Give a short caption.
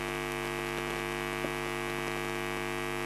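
Steady electrical mains hum from the stage's amplified sound system, a buzz of many evenly spaced tones.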